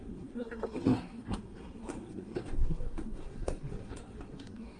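A person biting into a bagel burger and chewing it with the mouth close to the microphone: a run of short wet clicks and smacks, getting louder and busier about three seconds in.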